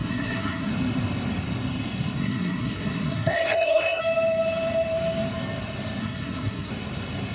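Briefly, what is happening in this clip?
Steam locomotive No. 131, a 1901 'Q' class 4-4-0, running past with its train of coaches: a steady heavy rumble and the clatter of carriage wheels on the rails.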